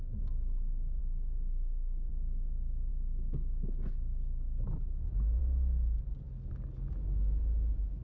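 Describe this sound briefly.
Car driving: a steady low rumble of engine and road noise.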